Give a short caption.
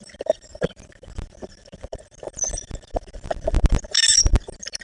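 Birds busy at seed feeders: many light clicks and taps of beaks and feet on the feeders.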